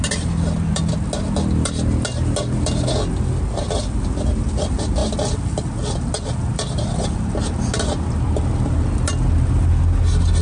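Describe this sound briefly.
Metal spatula clanking and scraping against a wok as food is stir-fried and sizzles.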